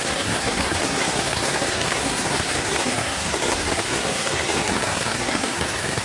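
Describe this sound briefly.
Heavy rain falling steadily on grass and a wet brick path with puddles, an even hiss with no breaks.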